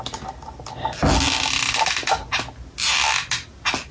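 A squeaky hot glue gun being squeezed: its trigger mechanism clicks sharply about a second in, then creaks and scrapes as glue is fed, with a second short stretch of creaking near the end.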